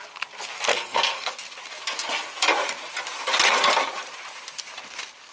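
Branches and undergrowth rustling and crunching as someone pushes through dense brush, with a few sharper knocks near the middle.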